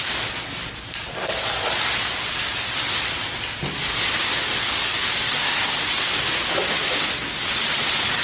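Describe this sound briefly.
Large black plastic garbage bag rustling and crinkling in uneven bursts as it is handled and pulled around a dog carcass.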